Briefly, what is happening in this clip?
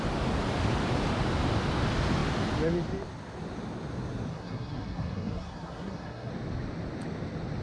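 Rushing water of a fast stream and a nearby waterfall, a loud, steady noise.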